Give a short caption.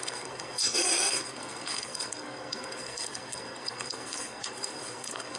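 Hands rolling a fresh spring roll in softened rice paper on a plate.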